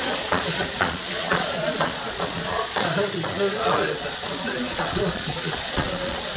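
Whole king prawns frying in hot oil in a wok: a steady sizzling hiss broken by frequent short crackles.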